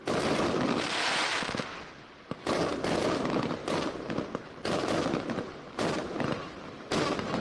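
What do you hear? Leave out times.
A 1-inch, 144-shot consumer fireworks cake firing a rapid string of shots with quick bursts in the air.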